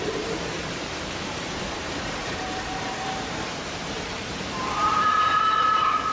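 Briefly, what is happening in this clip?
Steady rush of falling water from the waterfalls pouring down the rock spires.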